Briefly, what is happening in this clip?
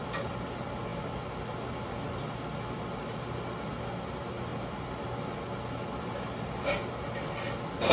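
Kitchen cookware being handled: a low steady room hum with a few faint clicks.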